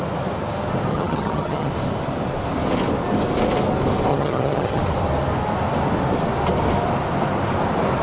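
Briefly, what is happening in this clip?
A tram under way, heard from aboard: a steady rumble of wheels on rails, with scattered clicks and knocks over the track and a faint whine that rises and falls as the tram speeds up and slows.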